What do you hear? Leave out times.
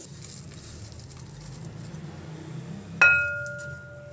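Metal ladle stirring and scraping through thick sweet vermicelli in a metal cooking pot, with scattered knocks and clinks of metal on metal.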